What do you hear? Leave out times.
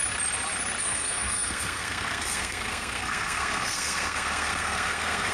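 A fire brigade aerial ladder truck drives slowly toward the listener. Its engine and its tyres on the wet pavement grow louder as it comes closer.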